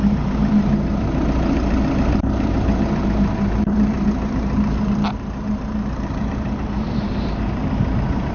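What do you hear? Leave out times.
Volkswagen Transporter van's diesel engine idling steadily.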